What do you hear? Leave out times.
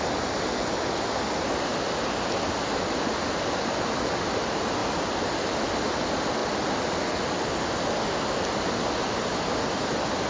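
Creek water pouring over a low dam spillway: a steady, even rush of falling water.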